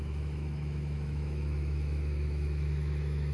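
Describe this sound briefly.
A steady, loud low mechanical drone.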